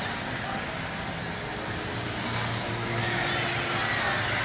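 Steady low engine rumble in a large indoor arena, mixed with crowd noise, with faint whines that rise and fall in the second half.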